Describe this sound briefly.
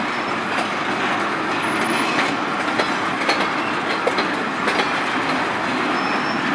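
Freight train of tank cars rolling past: steady rumble of steel wheels on the rails with frequent clicks as the wheels cross joints, and a few brief, faint high squeals from the wheels.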